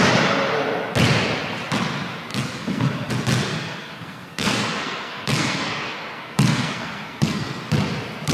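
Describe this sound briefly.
A basketball bouncing on a hardwood gym floor: a string of sharp thuds, each echoing in the large hall. In several runs the bounces come closer and closer together as the loose ball settles.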